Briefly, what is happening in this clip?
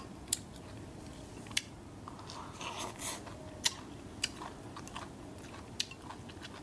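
Close-up chewing and crunching of food, with short light clicks of chopsticks against a porcelain rice bowl scattered throughout.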